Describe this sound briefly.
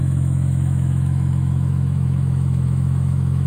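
Toyota 1JZ straight-six engine running steadily at idle, close up in the engine bay.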